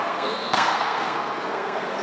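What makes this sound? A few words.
ball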